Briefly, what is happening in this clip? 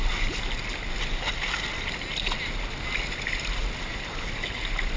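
Water sloshing and splashing around a sea kayak's hull as it is paddled, with scattered small drips and splashes from the paddle blade and a low rumble underneath.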